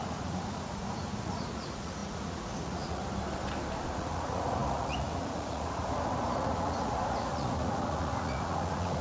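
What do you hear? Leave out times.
Steady low wind noise on the microphone with scattered short, high chirps of small birds calling in the background.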